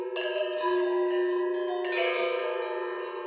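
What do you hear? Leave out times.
A düzia, a hanging set of tuned chanove (large Rhodope livestock bells), ringing together: many bell tones sounding at once and ringing on.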